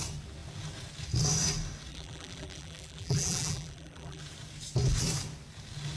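Hands squeezing and crushing clumps of pressed powder with sprinkles in a metal bowl, giving four crunchy, crumbling squeezes about two seconds apart.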